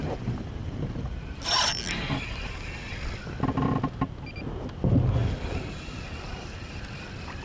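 Water and handling sounds from an Ascend 133X sit-on-top kayak on the water: a short burst of noise about one and a half seconds in, then a few knocks and a dull thump against the hull.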